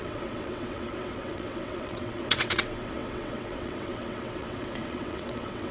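A quick run of sharp computer clicks about two and a half seconds in, with a few fainter clicks later. A steady hum from the computer runs under them.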